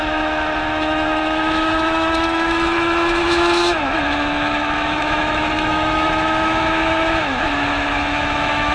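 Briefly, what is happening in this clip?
Open-wheel race car engines at speed.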